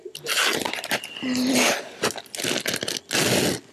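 Plastic binder pocket pages crinkling and rustling in irregular bursts as a trading-card binder is handled and a page is turned.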